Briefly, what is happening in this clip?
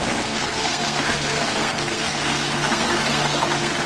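Heavy hail pelting down: a dense, steady clatter of hailstones striking the ground and nearby hard surfaces.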